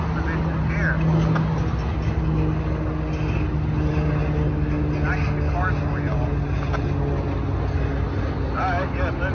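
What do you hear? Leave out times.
Doublestack intermodal freight cars rolling past on the rails, a steady rumble of wheels and trucks.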